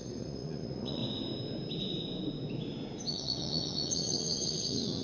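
A caged songbird singing a string of high trilled phrases, each about a second long and following close on the last, over steady low room noise.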